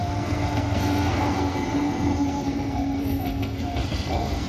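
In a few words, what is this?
freight train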